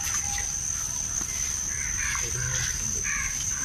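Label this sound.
crow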